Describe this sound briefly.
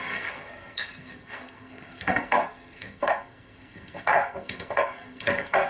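Metal potato masher clinking and scraping against the inside of a glass mixing bowl while mashing soft cooked potatoes.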